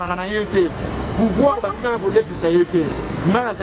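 A person speaking continuously over a steady background of street noise.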